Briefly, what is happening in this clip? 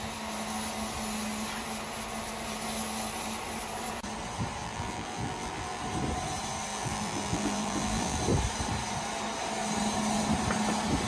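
Powered wood saw running: a steady motor hum under a constant noise of machinery.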